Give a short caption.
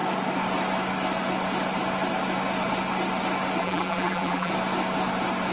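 Bukobot 3D printer printing at high speed: its stepper motors whir in quick, rapidly changing runs as the print head darts back and forth, over a steady hum.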